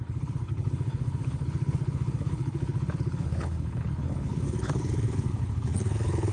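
Motorcycle engine running steadily while riding, a low, fast, even pulse.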